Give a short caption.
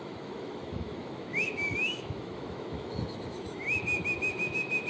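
Cockatiel whistling: a series of short high whistles, many rising sharply into a held note, some in quick runs of two or three, over a steady low hum.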